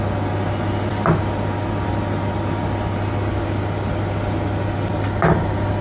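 A metal fork strikes a steel frying pan twice, about four seconds apart; each is a short, sharp clink with a brief ring. A steady low hum runs underneath.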